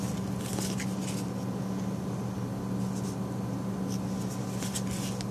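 Magic: The Gathering trading cards sliding against one another as they are flipped in the hand, with a few short, soft swishes in two clusters, near the start and near the end. A steady low hum runs underneath.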